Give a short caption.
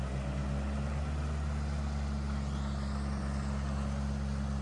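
4x4 engine running at raised revs, steady for most of the time.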